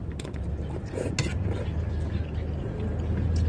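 Spoons and forks clinking lightly against plates and a pot during a meal: a few scattered sharp clicks, the loudest a little under one and a half seconds in, over a low hum that grows toward the end.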